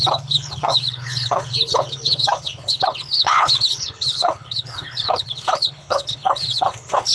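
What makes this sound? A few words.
chicken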